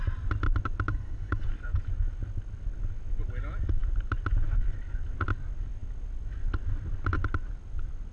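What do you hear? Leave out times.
Rustling and irregular clicking of gear being handled: a backpack and first-aid supplies worked by hand, over a steady low rumble of wind on the helmet microphone.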